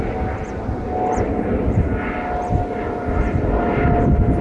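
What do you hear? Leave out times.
General Electric GE90 turbofans of a Boeing 777 climbing out after takeoff, singing: a clear high fan whine that slowly falls in pitch over a low rumble.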